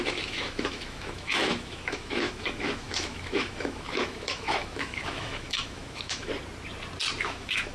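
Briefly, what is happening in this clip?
Close-up sound of a person biting and chewing fried chicken: irregular crunches of the breading and wet mouth sounds.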